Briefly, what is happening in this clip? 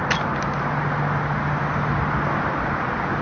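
Steady outdoor background noise with a scattering of sharp clicks and taps from a Springfield 1903A3 replica drill rifle with fixed bayonet being handled.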